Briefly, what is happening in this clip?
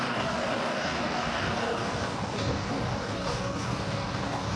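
Heavy diesel engine of a Sinotruk Howo 6x4 dump truck running and revving, its pitch rising and falling several times.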